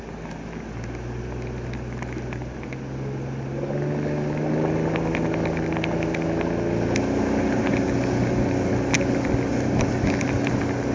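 Outboard motor of a flats skiff running under way, its pitch stepping up about four seconds in and again near seven seconds as it gets louder, with water slapping and ticking against the hull.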